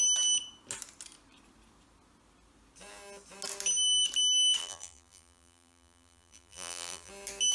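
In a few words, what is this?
alarm tester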